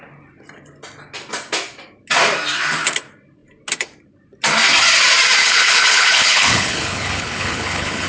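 Suzuki Katana (Jimny) four-cylinder petrol engine started again about halfway through: it catches and runs loud for a couple of seconds, then settles into a steady run. The ignition timing is still being set at the distributor after a timing-belt replacement, and the engine had stalled just before.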